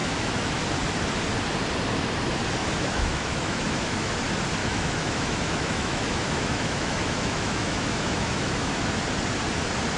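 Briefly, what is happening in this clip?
Creek water rushing steadily.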